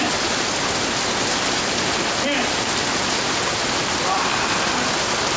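Heavy rain pouring steadily in an even hiss, with brief shouts breaking over it near the start and about two and a half seconds in.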